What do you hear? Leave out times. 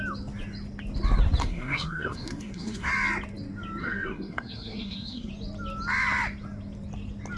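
A flock of house crows cawing repeatedly.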